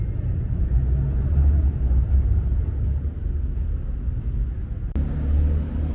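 Outdoor city ambience: a steady low rumble, like nearby traffic, with a single sharp click about four and a half seconds in.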